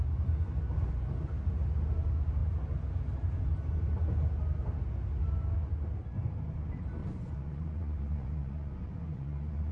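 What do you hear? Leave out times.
Steady low rumble inside a moving diesel passenger train carriage, from the engine and the wheels running on the rails, swelling and easing slightly, with a few faint clicks.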